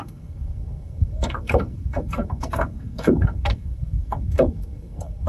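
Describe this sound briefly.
Small wavelets lapping and slapping against the wooden hull of a small sailing skiff, an irregular run of light clicks and knocks over a low, steady rumble.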